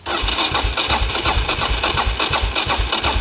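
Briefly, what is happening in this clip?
Suzuki DR650's electric starter cranking the single-cylinder engine in two long bursts.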